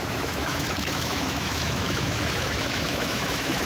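Water sloshing and trickling as a hand dip net is worked through shallow pond water and lifted out, the water running off through its mesh.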